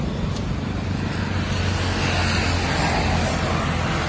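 A steady low rumble of background noise with a low hum running under it.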